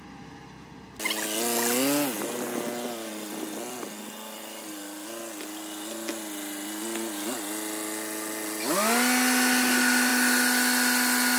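Small dump truck's engine starts up about half a second in and runs with a wavering pitch, then about eight and a half seconds in rises to a steady, louder, higher pitch held for several seconds as the hydraulic tipper raises the loaded bed.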